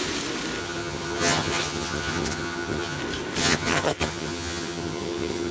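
Airblown inflatable's tornado blower fan running with a steady hum as the inflatable fills. A knock comes about one and a half seconds in, and a short cluster of loud knocks comes about three and a half seconds in.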